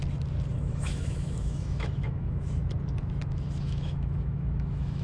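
Spinning reel being cast and cranked: short sharp clicks about one and two seconds in, then the reel turning as the fluke is retrieved, over a steady low hum.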